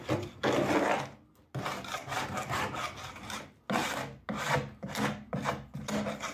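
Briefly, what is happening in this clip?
A hand scraper scraping hardened granite-composite flash off the edge of a fiberglass sink mold, in repeated strokes.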